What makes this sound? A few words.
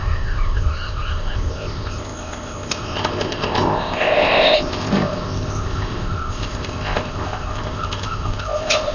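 bird flock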